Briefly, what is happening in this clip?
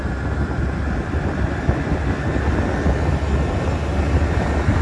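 Motorcycle riding at highway speed: wind rushing over the helmet microphone over the engine's drone, growing louder as the bike speeds up.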